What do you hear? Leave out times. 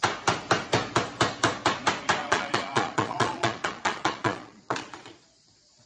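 A mallet hammering on the lid of a metal paint tin.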